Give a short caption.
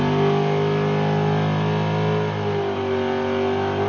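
A tuned Corvette V8 with long-tube headers is held at high revs during a burnout, its rear tires spinning on the pavement under a steady hiss.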